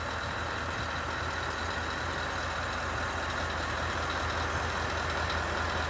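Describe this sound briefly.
Scania R560 truck's V8 diesel engine idling steadily.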